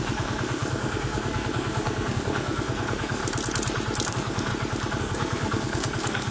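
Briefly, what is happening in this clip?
Small engine running steadily at an even idle-like pace, with a fast regular pulse.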